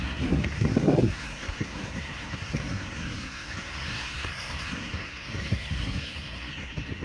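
Wind gusting on the microphone, loudest about a second in, over a steady hiss of traffic on wet roads, with light footsteps on a wet paved path.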